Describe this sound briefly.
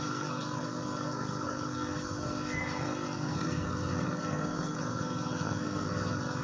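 Aquarium air pump humming steadily while air bubbles up through the tank water.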